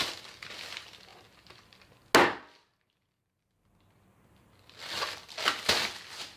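Clear plastic air-cushion packing pillows crinkling and rustling as they are squeezed and shaken, with one sharp, very loud snap a little over two seconds in.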